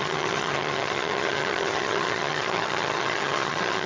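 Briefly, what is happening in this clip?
Self-propelled forage harvester running under load as it cuts and chops standing whole-crop cereal for silage: a steady, heavy machine drone with several held tones.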